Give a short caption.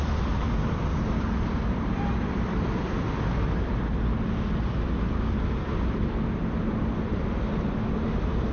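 Steady city traffic rumble from passing road vehicles, including heavy ones such as buses and trucks.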